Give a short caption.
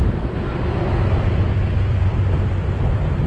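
Passenger ferry under way: a steady low engine drone with wind buffeting the microphone.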